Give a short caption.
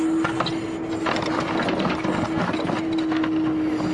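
Mini excavator engine running steadily with a constant whine.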